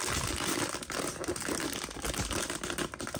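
Silver foil blind-box bag crinkling in the hands as it is worked open, a continuous run of sharp crackles.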